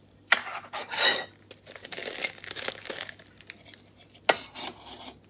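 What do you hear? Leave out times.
A Funko Soda collectible can being opened: sharp metal clicks and clinks as the can's lid is worked off.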